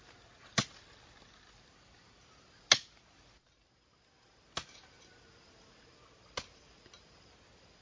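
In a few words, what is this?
chopping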